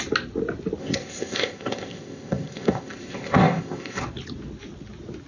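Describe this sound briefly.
Mouth sounds of drinking and small clicks from a plastic soda cup with ice.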